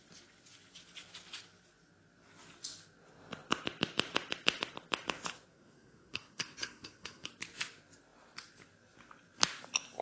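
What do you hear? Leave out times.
Hair crackling close to the ear as fingers rub and pull strands of hair at the scalp, the 'hair cracking' head-massage technique.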